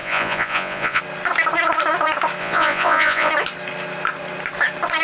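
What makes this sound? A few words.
voices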